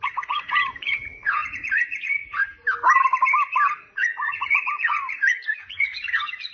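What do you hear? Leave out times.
Yellow-vented bulbuls (trucukan) singing and chattering in a busy, overlapping chorus. Bubbly warbled phrases mix with quick runs of repeated notes, broken now and then by short pauses.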